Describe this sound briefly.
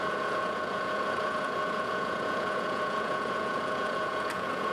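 Lodge and Shipley manual metal lathe running steadily with a whine of several steady tones while it takes a turning cut on a high-carbon steel hex bar, reducing a step to one inch.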